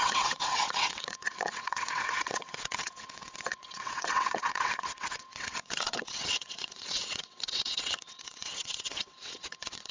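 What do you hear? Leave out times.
Utility knife with a Lenox Gold titanium-edge blade cutting channels into drywall along the butt joints: a long run of short, irregular scraping and tearing strokes as the blade scores the paper face and gouges the gypsum. A faint steady tone sits underneath.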